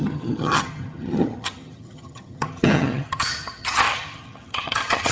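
Steel bolt of a Sten Mk2 submachine gun being worked back and out of its tubular receiver: a series of metal-on-metal scrapes and rubs, louder and closer together in the second half.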